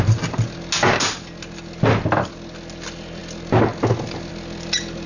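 Claw hammer striking a plastic-and-ferrite transformer part on a wooden workbench, with several sharp blows about a second apart to crack the ferrite core loose. Broken pieces clink in between.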